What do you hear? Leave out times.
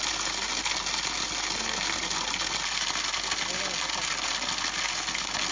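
Steady hiss of a thin jet of water spraying from a hose, with faint voices in the background.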